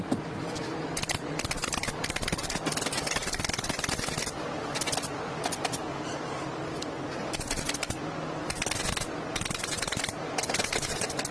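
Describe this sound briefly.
Pneumatic upholstery staple gun firing rapid strings of staples through a quilted fabric cover into a chair base, in more than a dozen short runs of quick clicks with brief pauses between them.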